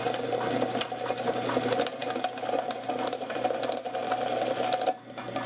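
Drill press running with a step drill bit cutting into the side of a tin can to enlarge a hole: a steady motor hum with a scratchy, ticking scrape of the bit on the thin metal. The cutting noise drops away briefly about five seconds in, then picks up again.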